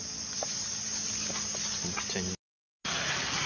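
Steady outdoor ambience: a continuous high hiss over a low rumble, with a few faint scattered sounds. The audio drops out completely for about half a second a little past halfway, then the ambience resumes slightly louder.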